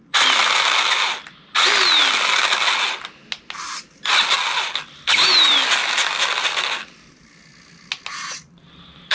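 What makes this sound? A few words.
RC truck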